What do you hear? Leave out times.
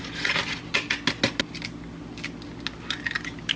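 A paper pouch of brown gravy mix crinkling and being tapped out into a glass mixing bowl.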